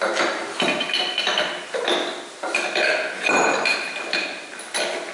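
Metal tools and parts clinking and knocking against a tractor engine block while cylinder liners are fitted: about nine separate clinks, some ringing briefly, the sharpest about three seconds in.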